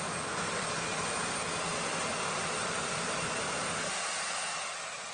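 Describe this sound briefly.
J16-B jet engine on a go-kart running with its afterburner lit.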